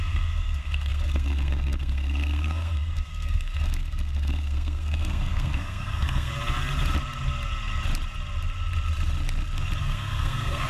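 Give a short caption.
Rotax Max Junior kart's 125cc single-cylinder two-stroke engine, heard onboard at racing speed, its pitch climbing and falling again and again as it accelerates and lifts for corners, over a heavy low rumble.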